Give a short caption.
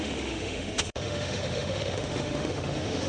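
ATV engines running.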